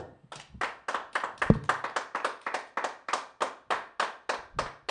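Hands clapping in applause, steady even claps about five a second.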